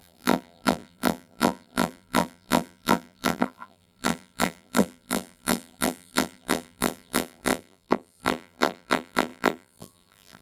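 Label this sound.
chopping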